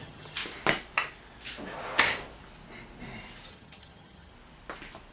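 A run of sharp knocks and clatters of metal hand tools being sorted through, as if in a drawer, the loudest a little over one and a half seconds in, while a 3/8 wrench is fetched.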